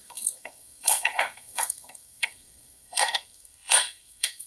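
Scattered short clicks and taps, about eight in all, as a camshaft locking tool is fitted onto the intake camshaft of a BMW N42 engine. The sharpest come about a second in and twice near the end.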